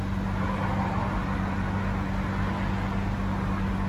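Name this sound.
ambience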